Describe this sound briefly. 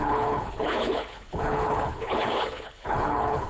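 Insignia top-load washing machine agitating.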